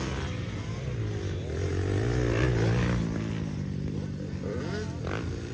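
Motocross dirt bike engines revving on the track, rising and falling in pitch, loudest a couple of seconds in.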